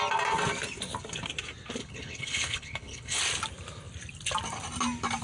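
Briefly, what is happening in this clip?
Scattered light knocks and clinks of tomatoes and steel plates being handled.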